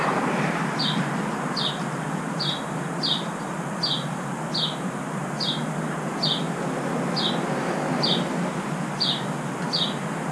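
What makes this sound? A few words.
bird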